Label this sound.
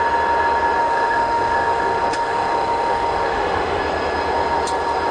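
diesel locomotive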